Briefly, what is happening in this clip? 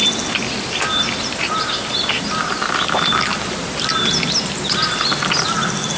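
Crows squabbling: a faint, busy string of short, overlapping calls.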